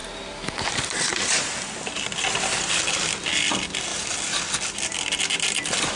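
Hands pulling and working a rubber hose loose among motorcycle engine parts: irregular rustling and scraping with scattered small clicks and a few sharper knocks.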